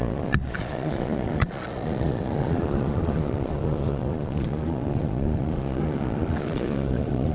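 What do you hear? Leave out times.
Ocean swell surging and washing over a rock ledge, with wind buffeting the microphone.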